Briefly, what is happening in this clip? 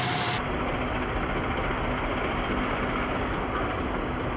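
Steady rumble of road traffic.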